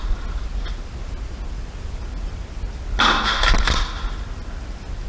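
Two short bursts of sharp clacks, about three and a half seconds apart. The second ends in two quick cracks.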